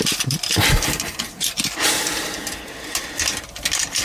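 Hard plastic parts of a Transformers combiner toy clicking and rattling as they are turned and pushed into place by hand, in a run of sharp small clicks.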